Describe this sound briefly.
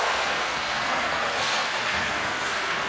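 Ice hockey skate blades scraping and carving across the rink ice, a steady hiss that swells now and then with the skating.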